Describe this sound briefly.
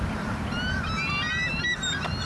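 Birds of prey (bald eagle and osprey) calling: about a dozen bursts of short, high, piping chirps, some notes sliding upward, over a steady low rumble.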